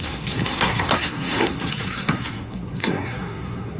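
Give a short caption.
Handling noise from hard plastic CGC comic-book slabs being moved and set down: irregular sharp clacks.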